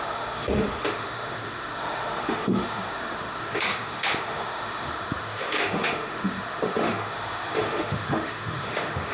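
A dozen or so short knocks and clacks of a plastic squeeze bottle and hands working around a wet whetstone on a steel counter while water is squirted onto the stone. The loudest knock comes about half a second in.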